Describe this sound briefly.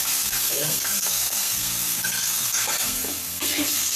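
Metal spatula stirring and scraping diced potatoes, ground beef and green beans around a wok.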